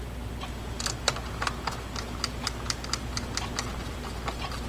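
Light, irregular metallic clicks and ticks, a few a second, as small Phillips-head screws are set and turned into the side plate of a Daiwa Sealine 47H fishing reel with a screwdriver.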